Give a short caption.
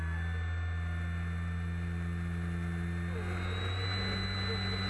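Onboard sound of an SBACH 342 RC aerobatic plane's electric motor and propeller, a steady low drone.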